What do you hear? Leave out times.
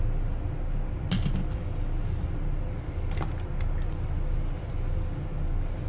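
Metal spoon clinking and knocking against a stainless steel saucepan as cubed zucchini is dropped into boiling water: about a dozen irregular clinks.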